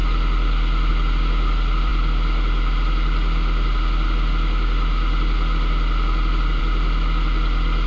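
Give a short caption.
Narrowboat's inboard engine running steadily at low cruising revs while under way: an even, unchanging low drone.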